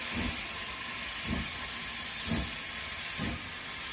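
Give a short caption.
WD 152, a Hunslet Austerity 0-6-0 saddle-tank steam locomotive, starting a train: a steady hiss of steam.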